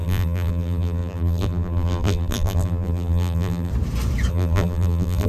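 Steady low rumble of a high-speed train cabin, with several short sharp clicks and taps as the plastic fold-down tray table on the seat back is handled.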